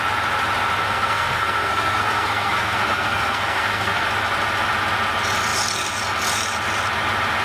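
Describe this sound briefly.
Metal lathe running steadily with a constant whine while a tool turns a brass part.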